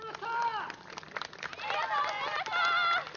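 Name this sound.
applause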